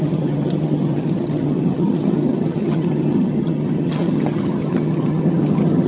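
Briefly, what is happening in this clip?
Airbus A320 cabin noise beside the wing: steady jet engine and airflow rumble on final approach.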